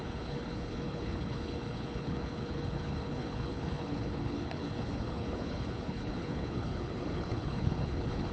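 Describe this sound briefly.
Diesel locomotive approaching slowly, a steady low rumble with a thin, steady hum running through it.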